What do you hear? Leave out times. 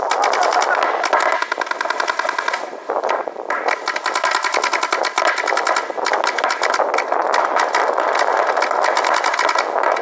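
Several paintball markers firing in long, rapid strings of shots.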